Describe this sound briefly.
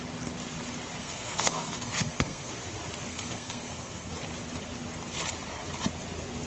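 Steady outdoor hiss with scattered light clicks and knocks of thin wooden poles being handled and lashed together with vine.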